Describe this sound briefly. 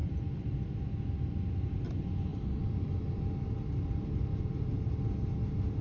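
Boeing 777-300ER's GE90 jet engines running at a steady setting, heard inside the cabin as the aircraft rolls along the ground: a deep, even rumble with a constant hum on top.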